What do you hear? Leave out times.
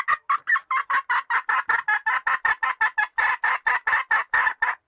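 Female junglefowl calling.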